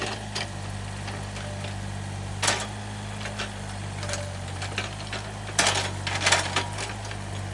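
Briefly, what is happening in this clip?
Takeuchi TB135 mini excavator's diesel engine running steadily under working load, its pitch shifting slightly now and then. Many short, sharp knocks and clanks from the digging work sound over it, several in quick clusters.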